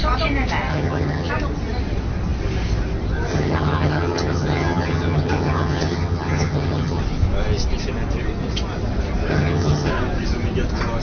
Place du Bouffay, Nantes, France - (602e) Tram ride from Bouffay to Chantiers Navals station
Binaural recording of a tram ride from Bouffay to Chantiers Navals station.
recorded with Soundman OKM + Sony D100
sound posted by Katarzyna Trzeciak